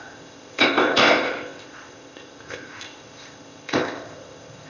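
Metal kitchenware clanking: two sharp clanks about a second in with a brief ring after them, a few light taps, and another knock near the end.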